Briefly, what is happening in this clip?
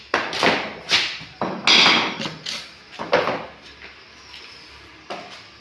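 Wooden boards and a small wooden box being handled, knocked and set down on a concrete floor: a dozen or so irregular knocks and clatters, some with a brief ringing tail.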